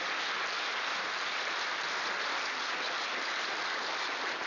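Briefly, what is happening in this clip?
Concert audience applauding as an orchestral piece ends.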